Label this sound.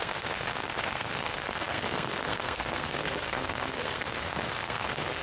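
rain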